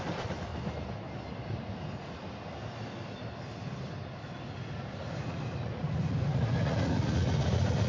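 Union Pacific intermodal freight train of double-stack container well cars and trailer flatcars rolling past, a steady rumble of wheels on rail. It grows louder with a deeper rumble about five and a half seconds in.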